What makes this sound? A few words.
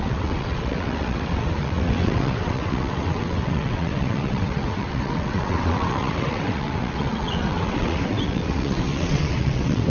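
road traffic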